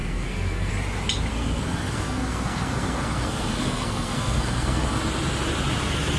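Steady street traffic noise: cars driving past with a low engine rumble, and one short click about one and a half seconds in.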